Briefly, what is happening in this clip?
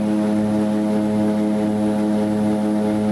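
Seaplane's propeller engines droning steadily, heard inside the cockpit.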